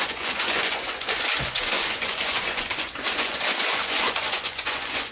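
Christmas wrapping paper and tissue paper rustling and crinkling as clothes are pulled out of opened gifts, a dense run of crackles.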